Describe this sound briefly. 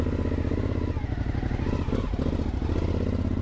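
Suzuki V-Strom motorcycle engine running at low revs as the loaded bike pulls away and rides slowly along a wet street, a steady low pulsing throb.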